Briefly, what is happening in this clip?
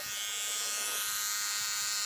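Electric hair clipper running steadily, growing louder in stretches as the blade cuts hair on the side and back of a man's head.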